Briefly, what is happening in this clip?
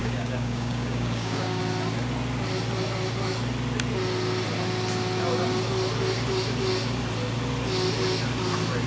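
Mini excavator's diesel engine running steadily while it digs.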